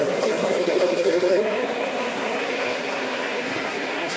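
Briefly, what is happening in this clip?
Radio-controlled model vehicles running, heard as a steady mechanical hum and whine that changes abruptly several times where the shots change.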